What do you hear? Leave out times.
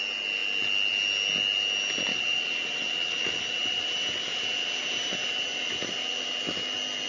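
Incontro electric mixer running at one steady speed, its motor giving a steady high-pitched whine, as its beaters whisk eggs and sugar in a bowl. Irregular soft knocks come through under the whine.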